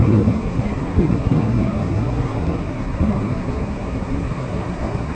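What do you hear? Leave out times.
Strong wind buffeting the microphone in gusts, over the steady wash of sea surf.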